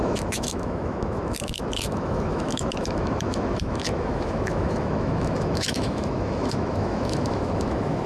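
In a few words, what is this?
fishing tackle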